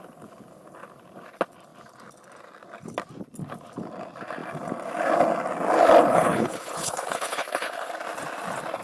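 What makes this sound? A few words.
skateboard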